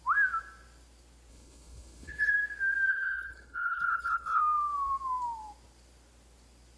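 African grey parrot whistling: a short upward-swooping whistle held briefly, then a long clear whistle that slides slowly downward in pitch for about three and a half seconds.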